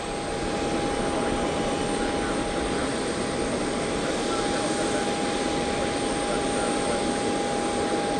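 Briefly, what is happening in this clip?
Boeing C-40C jet running on the ground.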